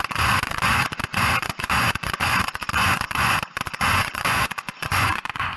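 A small electric kitchen grinding appliance running loud, milling oven-baked baking soda into powder, with rapid uneven dropouts and a short break just before the end.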